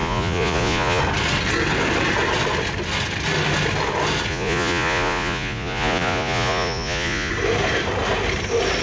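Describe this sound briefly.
Multihead weigher running with gummy candy: candy clattering over the stainless steel pans into the hoppers and the hopper gates clacking open and shut, a dense, continuous rattle of clicks and knocks.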